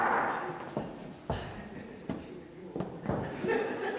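A loud bang at the dining table rings out in the hall, followed by a few lighter knocks.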